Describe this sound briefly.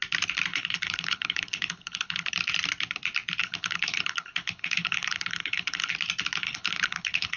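Fast typing on a compact mechanical keyboard, the Space Space, at about 100 words a minute.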